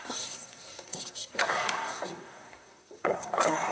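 Metal clicks and clanks from the breech mechanism of a Vickers, Sons & Maxim 2.95-inch mountain gun being worked by hand: a few light clicks, then a ringing clank about one and a half seconds in and another a little after three seconds.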